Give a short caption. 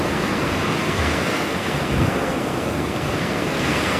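Surf washing on a beach.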